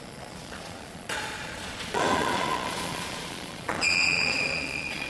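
Badminton rackets striking the shuttlecock in a rally: a few sharp pinging hits, the loudest about two seconds in, each ringing on briefly in the large hall.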